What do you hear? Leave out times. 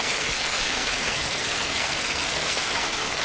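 Small waterfall pouring onto rock: a steady hiss of falling, spattering water.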